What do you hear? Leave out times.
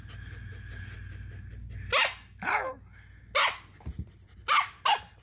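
Husky puppy barking.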